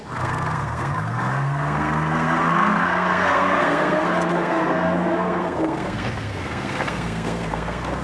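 Old Land Rover Series engine driving up under throttle. Its pitch climbs over the first few seconds, holds, then drops back about six seconds in as the throttle eases.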